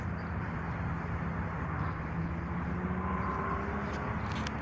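Steady outdoor rumble of a construction site, with a faint engine drone that swells and rises slightly in pitch through the middle.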